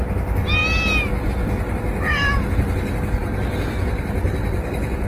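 A cat meowing: two short, high meows about a second and a half apart, the second falling in pitch, and a third starting right at the end.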